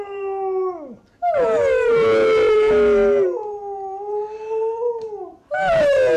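Alaskan malamute howling in long, drawn-out howls. The first slides down in pitch and trails off about a second in, the next is held steady, and another begins near the end.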